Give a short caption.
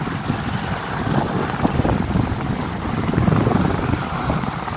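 Living & Co electric fan running, its spinning blades blowing air onto the microphone in an uneven whooshing rumble that surges and eases.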